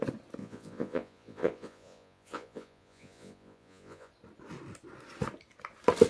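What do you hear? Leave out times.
Plastic packaging crinkling and rustling while smartphones are lifted out of and put back into cardboard boxes, with light clicks and dull thumps of the boxes and phones being handled.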